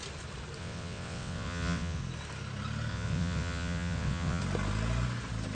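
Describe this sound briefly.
Land Rover Defender's engine running under load at crawling speed through deep ruts, its revs rising and falling in surges.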